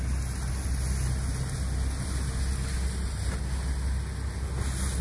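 Motorboat under way: a steady rush of engine and water along the hull, with wind blowing on the microphone.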